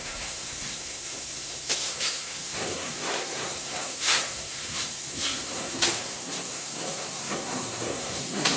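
A rag wiping and rubbing over the painted sheet metal of a truck cab, with a handful of short, sharp scuffs spread through, over a steady hiss.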